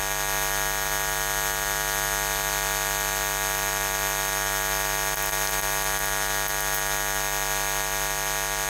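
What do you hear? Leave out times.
Steady electrical mains hum with a buzzy edge, running unchanged without a break.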